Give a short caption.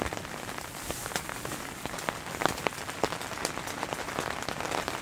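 Steady rain falling on a tent, heard from inside: a dense, even patter of many separate drop hits on the tent fabric and its clear plastic window.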